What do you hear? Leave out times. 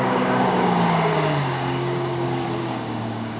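Jet ski engine revving up as it accelerates away towing an inflatable tube.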